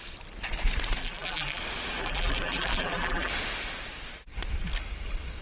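Ocean surf breaking and washing up the beach, with wind buffeting the microphone and close splashing of water about half a second in. The sound cuts out for an instant about four seconds in.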